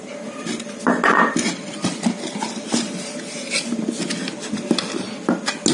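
Plastic housing halves of a hot air gun being pulled apart and handled: a series of light clicks and clatters, loudest about a second in, with a few more near the end.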